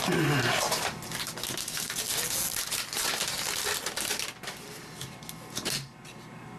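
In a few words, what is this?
card pack wrapper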